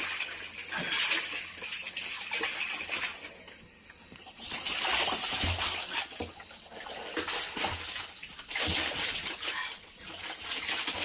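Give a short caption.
Water splashing and sloshing in irregular bursts inside a plastic drum as a hand gropes through the shallow water for catfish.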